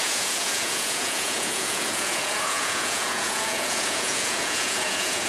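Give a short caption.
Loaded open-top hopper cars of a CSX rock train rolling past: a steady, loud rush of steel wheels on rail.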